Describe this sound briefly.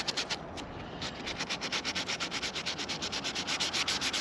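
Hand sanding a gel coat repair on a fiberglass boat.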